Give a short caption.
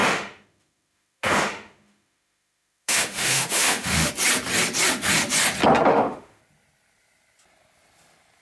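Handsaw cutting through a birch burl: six separate push strokes.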